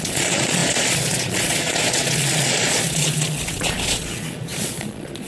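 Rustling and crinkling of a batik shirt and its packaging being unfolded and handled, loudest in the first few seconds and dying away toward the end.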